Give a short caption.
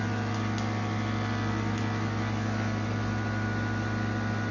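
Corded electric dog-grooming clippers running steadily with a low, even hum while trimming the fur on a dog's head and face.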